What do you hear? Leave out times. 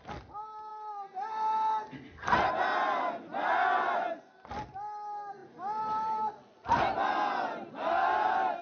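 A large crowd of male Muharram mourners chanting in unison: loud, short shouted phrases in a steady rhythm.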